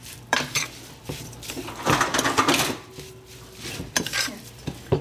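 A stainless-steel spoon scraping and knocking against the side of a metal pot while stirring a thick mass of grated mango and masala. The strokes are irregular, with a longer, denser stretch of scraping about one and a half to two and a half seconds in and sharp clicks near the end.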